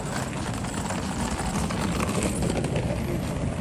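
Busy street ambience in a pedestrian shopping district: a steady mixed wash of crowd and traffic noise with a low rumble and faint ticks.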